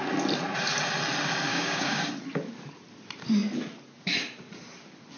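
Water running in a steady stream for about two and a half seconds, then stopping, followed by a few short separate sounds.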